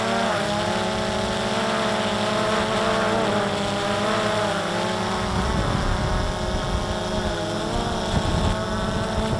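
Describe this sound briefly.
Quadcopter's electric motors and propellers whining, heard from its own onboard camera, the pitch wavering up and down as the motors adjust.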